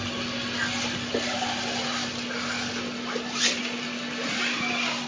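Battery-powered toy car running around a plastic track set: a small electric motor whirring with a steady hum, and plastic rattling as it travels, with one sharper click about two-thirds in.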